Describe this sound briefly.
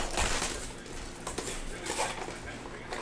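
Handling and opening a sealed trading-card box and its packs: scattered rustling and light clicks of cardboard and wrapper.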